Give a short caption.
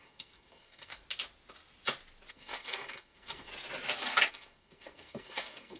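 Clear plastic shrink wrap crinkling and crackling as it is torn and peeled off a cardboard box, in irregular bursts.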